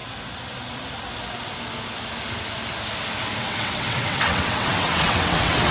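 City bus approaching and passing close by on a wet road: the hiss of its tyres on the wet asphalt grows steadily louder, with the low hum of its engine, and is loudest in the last two seconds as the bus goes past.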